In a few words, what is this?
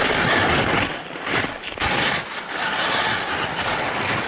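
skis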